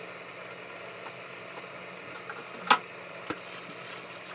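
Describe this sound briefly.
Chicken adobo simmering in its own juices in a glass-lidded skillet: a steady bubbling hiss with scattered sharp pops and crackles.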